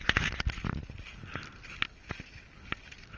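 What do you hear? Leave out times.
A hiker's footsteps crunching over rough, hardened lava rock.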